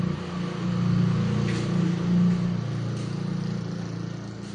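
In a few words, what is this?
engine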